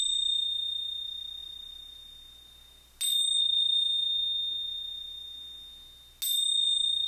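Small handheld chime struck three times, about three seconds apart, each giving one clear high ring that fades slowly. It marks a pause for silent reflection during prayer.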